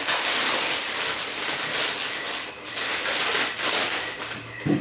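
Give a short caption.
Clear plastic packaging bag crinkling and rustling as hands work it open and pull it off a figure, in uneven surges of crackle.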